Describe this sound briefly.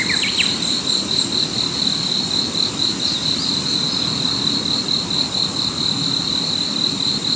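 Insects trilling in a steady, fast-pulsing high buzz.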